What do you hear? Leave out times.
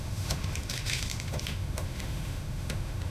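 Fine tweezers lifting and peeling masking tape off a plastic scale model: scattered small clicks and faint peeling rustles over a low steady hum.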